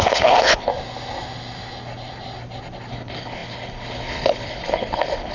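A kitten pawing at and rubbing against a GoPro, scratching and scraping on the camera housing: a loud scuffle in the first second, then faint rustling with a few sharp taps near the end, cutting off suddenly.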